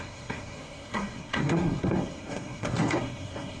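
A handful of sharp clicks and taps, starting about a second in, as a clear plastic magnetic vent cover is handled and set back over the vent grille of a steel box.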